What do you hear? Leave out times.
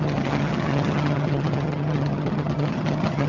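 Massed fireworks going off without pause: many bangs and crackles run together into one steady, loud rumble.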